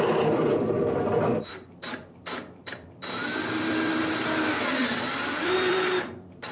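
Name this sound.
drill press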